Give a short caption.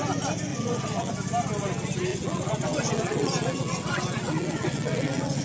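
Several people talking at once, indistinctly, over a small engine running steadily.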